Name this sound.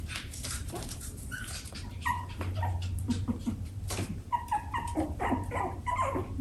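puppy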